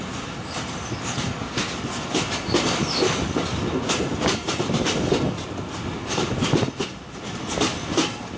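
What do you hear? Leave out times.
Passenger train coaches running along the track, heard from a coach window: a continuous rumble of wheels on rail, with irregular clicks and clacks of the wheels over rail joints.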